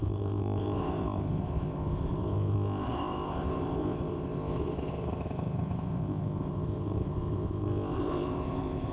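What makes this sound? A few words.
dirt bike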